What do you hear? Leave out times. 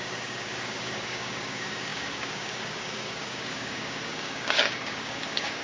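Steady machine hum in the background, with a few sharp clicks or taps.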